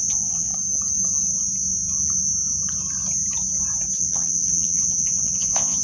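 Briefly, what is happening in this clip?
Crickets trilling in a steady, high-pitched chorus, with scattered short clicks from a pitbull puppy chewing raw meat.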